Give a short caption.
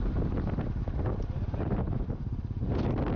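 Wind buffeting the microphone of a camera on a moving motorcycle at road speed, a loud rumbling rush that surges unevenly.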